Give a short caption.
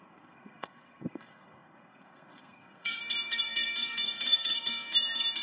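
Two Safetran hybrid railroad-crossing bells ringing in rapid, even strokes.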